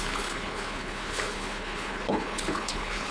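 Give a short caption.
Soft eating and handling noises over quiet room tone with a low electrical hum.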